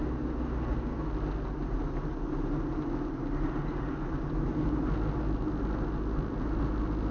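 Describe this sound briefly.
Steady road noise inside a moving car.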